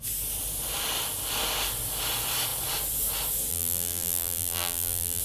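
Airbrush spraying water-based paint highlights onto canvas: a hiss of air and paint that starts suddenly about a third of a second in and swells in short surges over and over.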